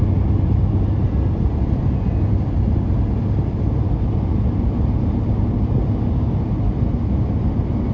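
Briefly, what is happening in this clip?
Steady low rumble of a Ford F-250 pickup's engine and tyres on a snow-packed road, heard inside the cab.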